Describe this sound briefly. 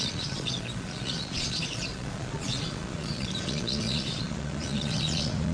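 Small birds chirping: many short, quick high chirps in irregular clusters.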